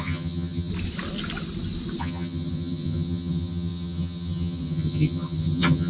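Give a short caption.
Steady high-pitched insect chorus.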